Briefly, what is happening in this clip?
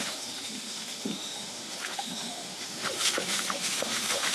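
Hands scooping and splashing water in a small pool while washing up.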